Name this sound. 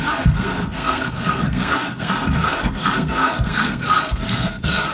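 sharpening stone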